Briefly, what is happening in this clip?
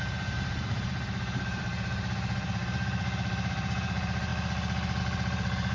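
Pasquali 425 compact tractor's engine running steadily under load while it pulls a two-furrow mouldboard plough through garden soil, with a steady high whine over the engine note.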